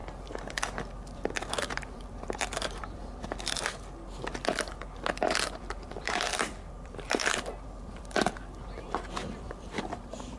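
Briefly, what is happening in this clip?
Golden retriever chewing a pig ear.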